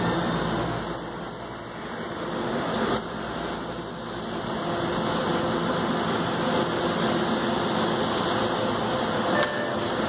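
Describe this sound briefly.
New MBTA Orange Line subway train (CRRC-built cars) arriving at the platform, a steady rumble of motors and steel wheels on rail.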